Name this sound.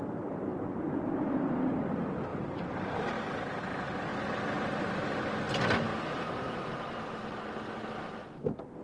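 traffic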